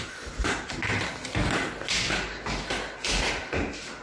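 Footsteps on a hard floor: a string of short taps about every half second as someone walks through rooms.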